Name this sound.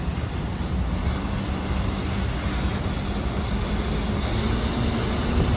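vehicle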